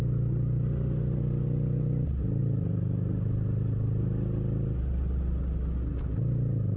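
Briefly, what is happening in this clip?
Yamaha MT-07's 689 cc parallel-twin engine running under throttle at city speed. Its note climbs.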